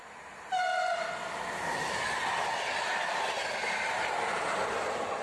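A passing train sounds one short horn blast about half a second in, its pitch dropping slightly as it ends, likely as a greeting to the trackside filmer. Then the train rushes past close by with loud wheel and rail noise.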